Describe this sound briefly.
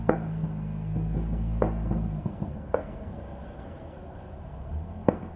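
Aerial fireworks shells bursting about 5 km away: five dull, separate bangs at uneven intervals.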